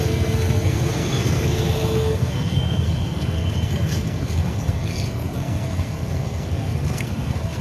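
Street traffic noise: a steady low rumble of passing motorbikes and cars, with a steady tone lasting about two seconds at the start and a few faint clicks later.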